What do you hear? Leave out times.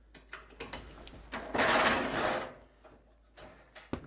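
Tools and parts being handled: scattered clicks and knocks.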